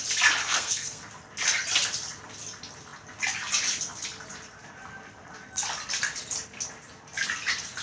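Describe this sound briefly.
Water splashing in repeated bursts, scooped by hand from a basin and splashed over a cat being washed on a tiled floor, with short quiet gaps between the splashes.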